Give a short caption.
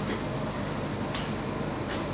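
Flat metal spatula scraping frozen ice cream along a cold steel plate as it rolls it up, a handful of short scrapes.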